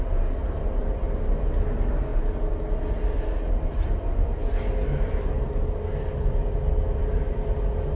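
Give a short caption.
A passenger lift car travelling upward.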